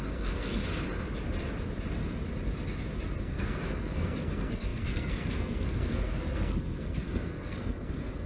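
Freight train of covered hopper wagons rolling past close by: a steady low rumble of steel wheels on the rails, with light clicking from the wheels running over rail joints.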